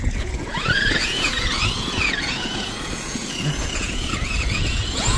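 Kyosho Blizzard EV RC snowcat's electric motor and gears whining, the pitch rising and falling with the throttle from about half a second in, then climbing sharply to a high, steady whine near the end.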